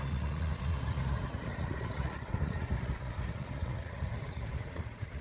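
Ford Econoline E350 motorhome's engine running as the vehicle drives slowly away down the street, a steady low rumble that fades as it goes.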